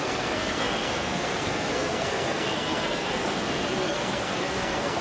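Steady rushing din of a busy airport terminal, with faint voices mixed into it.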